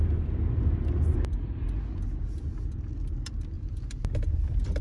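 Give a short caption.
Car being driven, heard from inside the cabin: a steady low rumble of road and engine noise, with a few scattered light clicks.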